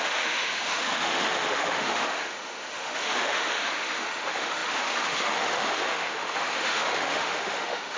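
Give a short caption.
Gentle sea waves breaking and washing on a beach.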